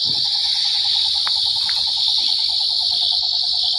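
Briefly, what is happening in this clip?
Crickets chirping in a steady, high-pitched night chorus.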